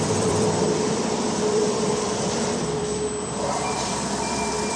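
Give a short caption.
Large-format CNC router (OMNI 2675) running, its gantry traversing the table with a steady mechanical drive noise.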